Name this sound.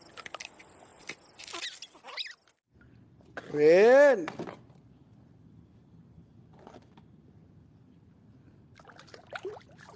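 water splashing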